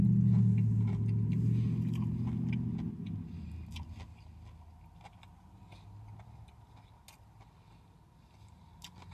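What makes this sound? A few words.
chewing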